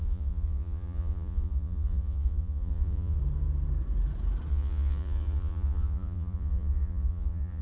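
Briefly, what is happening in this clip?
Car driving along city streets: a steady low rumble of engine and road noise.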